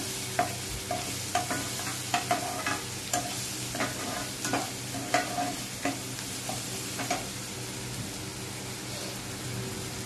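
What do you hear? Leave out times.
Chopped onion and tomato sizzling in hot oil in a frying pan.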